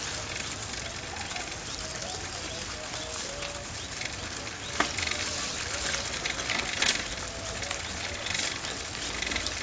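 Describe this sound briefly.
Rural outdoor ambience: birds calling now and then over a steady high hiss.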